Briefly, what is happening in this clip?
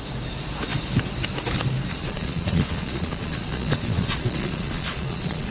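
Scattered light knocks, taps and clicks of plastic and metal as an electric knapsack sprayer's pump unit is handled and screwed back into its housing, over a steady chorus of crickets chirping.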